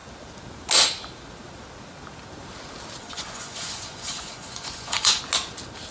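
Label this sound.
hyaluron pen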